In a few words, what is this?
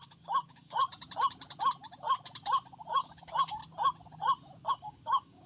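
waterhen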